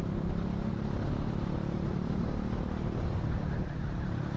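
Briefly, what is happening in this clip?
Techspeed P1000 rental kart engine at racing speed, its revs rising and falling with the corners, mixed with wind rush on the helmet-mounted camera.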